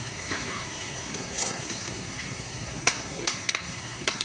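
Blacksmith's hand hammer striking iron on an anvil: about five sharp, irregular strikes in the second half, the first the loudest, over a steady low hum.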